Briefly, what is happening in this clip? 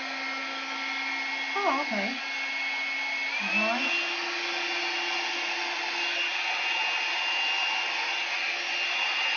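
A small handheld hair dryer, started on its low setting, runs with a steady whine and rush of air.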